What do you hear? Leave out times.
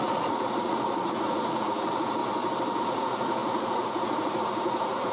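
Milling machine spindle spinning up.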